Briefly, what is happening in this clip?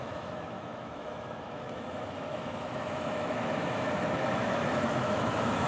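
Diesel fire engine running as it leaves the station.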